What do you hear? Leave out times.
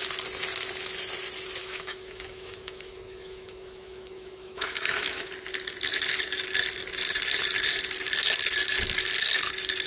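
Tea poured from a porcelain teapot over ice cubes in a glass, the ice cracking and clicking as the tea runs over it.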